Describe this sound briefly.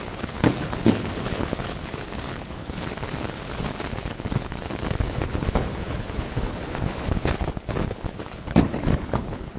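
Fireworks display: a steady crackling hiss from bursting glitter stars, with repeated sharp bangs of shells exploding at irregular intervals.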